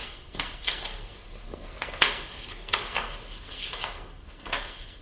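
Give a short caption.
Crinkling and rustling of a disposable surgical mask with a clear plastic anti-fog splash shield as it is handled and opened out.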